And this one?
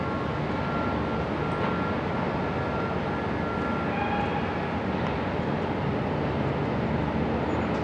Soundscapes > Urban
Puerto Lejano Valparaiso
Soundscape of Valparaiso's harbour. Distant and general sounds of cranes and machinery.
Harbour, america, south, field, recording, Valparaiso, Chile